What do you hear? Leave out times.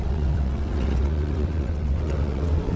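UAZ 469's original Volga 2.5-litre four-cylinder OHV engine pulling hard in four-wheel drive, taking a slope.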